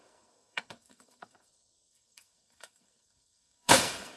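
A few light clicks and knocks of guns being handled, then a single loud revolver shot just under four seconds in, its report trailing off slowly.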